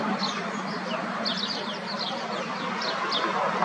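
Small birds chirping in quick, repeated high, down-sweeping chirps, several a second, over a steady background rush of noise.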